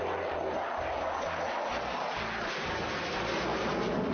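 F-16 fighter jet flying past, its jet engine a loud, steady rushing noise.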